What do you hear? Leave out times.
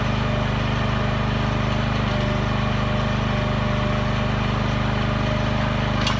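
The 14 hp Kohler engine of a Range-Road RR20T-4 firewood processor running steadily.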